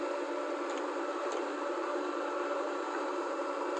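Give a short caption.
JCB 3DX backhoe loader's diesel engine running steadily while the rear arm digs and loads soil. A few sharp knocks stand out.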